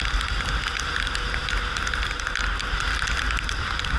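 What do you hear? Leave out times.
Riding a motorcycle in the rain: steady wind rumble on the microphone, many sharp ticks of raindrops striking close by, and the engine faint underneath, rising in pitch as it pulls away.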